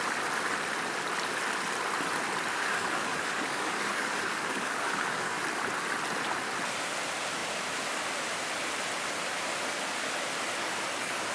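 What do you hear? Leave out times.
Shallow river water rushing over smooth bedrock in a steady hiss.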